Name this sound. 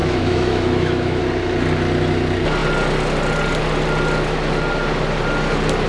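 compactor engine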